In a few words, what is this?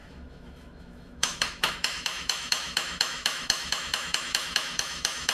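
hammer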